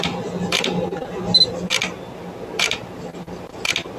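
A camera shutter firing about five times at irregular intervals of roughly a second, as tethered headshot frames are taken.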